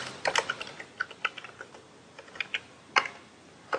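Computer keyboard being typed on, faint: a quick run of keystrokes over the first two seconds, then a few scattered key taps, the loudest a little after three seconds in.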